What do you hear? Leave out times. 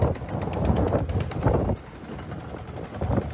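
Hydraulic breakers on excavators and a backhoe loader hammering rapidly at a road surface, over diesel engines running.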